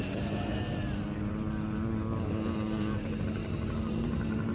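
Dirt bike motors running on a motocross track: a steady drone, with higher tones that rise and fall as the bikes speed up and slow down.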